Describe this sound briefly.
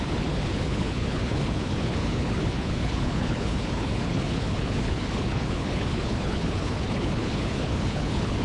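Waterfall pouring, a loud, even rush of water that holds steady throughout.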